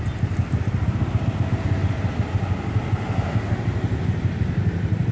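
Tour bus and motorcycle engines running close by in slow traffic: a steady low, pulsing engine sound without horns.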